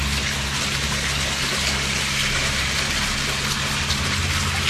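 Steady rain falling and pattering, with a low steady hum underneath.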